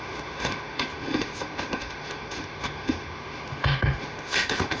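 Tarot deck being handled: a few faint card clicks, then two heavy thumps about four seconds in, followed near the end by a fast run of clicking as the cards are shuffled.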